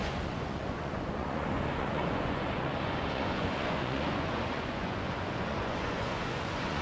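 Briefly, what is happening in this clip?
Small ocean waves washing onto a beach.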